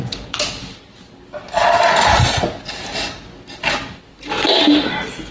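Output leads of a homemade 6-FET electrofishing inverter are touched together to short it, giving short spells of rasping crackle with a few clicks: once near the start, a longer spell about two seconds in, and a short louder one near the end.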